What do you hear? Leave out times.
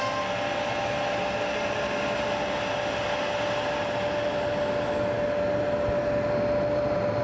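CNC router spindle running with a steady high whine while its bit cuts slots through white-faced particleboard.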